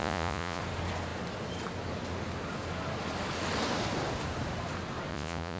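Ocean waves breaking and washing up a sandy beach, the surf surging twice, the second time about three and a half seconds in.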